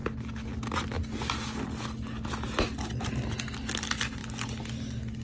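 A cardboard Magic: The Gathering Zendikar Rising Collector Booster box being opened by hand, with foil booster packs crinkling as they are pulled out. Scattered rustles and small clicks, with one sharp click about three seconds in.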